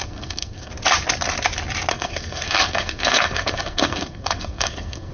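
Foil wrapper of a Panini Chronicles trading-card pack crinkling and tearing as it is pulled open by hand, in irregular crackly bursts, loudest about half a second in and again around two and a half seconds in.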